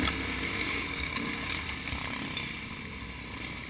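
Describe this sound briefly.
Can-Am Outlander XXC ATV's V-twin engine running hard through a Looney Tuned aftermarket exhaust, its pitch rising and falling with the throttle over rough ground, with a few sharp knocks.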